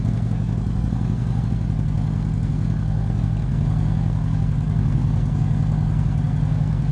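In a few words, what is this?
motorcycle engine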